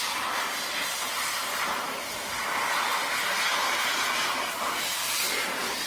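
Pet blower dryer blowing air through its hose nozzle into a cat's wet fur: a steady rushing hiss that swells and dips a little in level.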